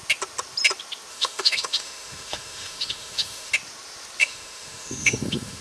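Short, sharp clicking calls in a marsh, several a second at irregular intervals, with a thin high chirp and a low rumble starting about five seconds in.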